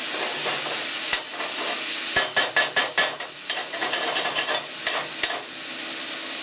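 A hand tool is scraped briskly back and forth across freshly plasma-cut steel plate, a quick run of strokes about two and a half seconds in, then a few lighter ones. Under it runs a steady hiss of air.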